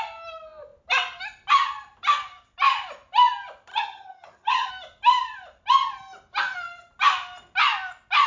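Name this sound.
puppy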